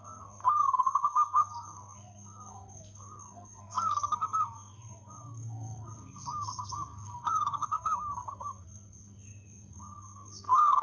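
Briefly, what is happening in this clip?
Zebra dove (perkutut) cooing.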